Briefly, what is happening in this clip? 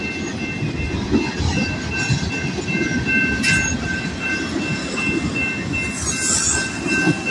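Freight cars of a work train rolling past over the rails with a low rumble and wheel clatter.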